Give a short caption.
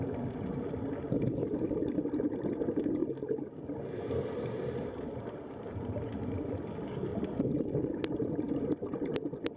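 A scuba diver's breathing through a regulator as heard on an underwater camera.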